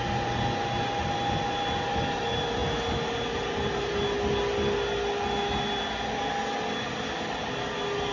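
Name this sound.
machinery hum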